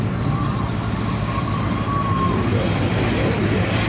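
Pickup truck engines running in a steady low rumble as an old full-size pickup tows a mud-stuck Toyota pickup out on a strap.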